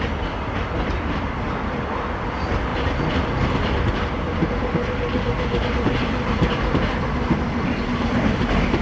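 Gatwick Express electric train running through the station, a steady rumble with the wheels clicking over rail joints as the coaches go by.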